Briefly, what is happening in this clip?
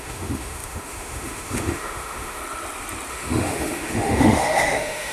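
Water sloshing and swirling around legs as people wade thigh-deep through floodwater.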